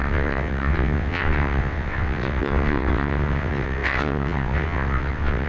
Most Sobieszewski, Gdańsk, Poland - Sobieszewo most hydrofon
Nagranie hydrofonowe mostu pontonowego.
5 August 2018, ~13:00